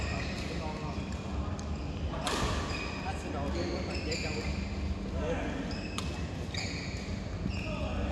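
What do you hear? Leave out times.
Badminton doubles rally: sharp racket-on-shuttlecock hits at irregular intervals, with shoes squeaking on the court mat between shots, over a steady hum of the hall.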